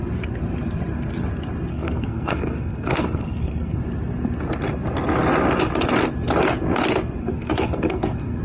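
Toy train engines and track clattering as they are handled: a few separate clicks and knocks, then in the second half a short rubbing rattle and a quick run of sharp clacks as the engines knock against the track and each other.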